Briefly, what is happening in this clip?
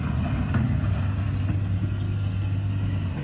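Heavy diesel earthmoving machinery at work.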